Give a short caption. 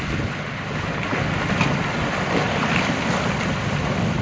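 Off-road SUV's engine running under load as the vehicle churns through slush, water and broken ice, the tyres splashing and crunching.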